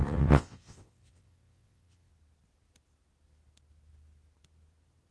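Mechanical replacement aortic heart valve clicking each time it closes: a faint sharp tick about every 0.8 seconds, once per heartbeat, heard through the chest with the phone pressed against it. It begins after about a second of loud rubbing as the phone is moved onto the blouse.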